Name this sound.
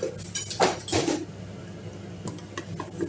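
food chopper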